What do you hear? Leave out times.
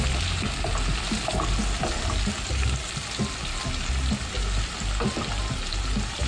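Onion, green pepper and spring onion sizzling steadily in hot oil in a frying pan, while a wooden spoon stirs them, with frequent scrapes and clicks of the spoon against the pan.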